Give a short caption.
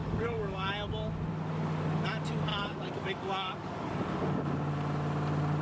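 1966 Corvette L79's 327 cubic-inch, 350 hp V8 running through side exhaust pipes while the car is driven, heard from inside the car.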